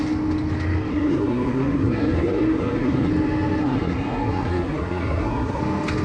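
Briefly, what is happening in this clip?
Prinoth M450s-1600 forestry mulcher on a compact track loader running at working speed, a steady machine drone, with repeated cracks and snaps as the drum grinds through brush and wood.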